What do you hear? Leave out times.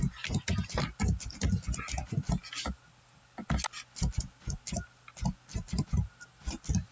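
Computer keyboard typing.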